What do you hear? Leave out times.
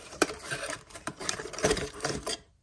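White cardboard product box being handled and opened, its inner tray sliding out of the sleeve: rapid scraping and rustling with quick taps and clicks of card.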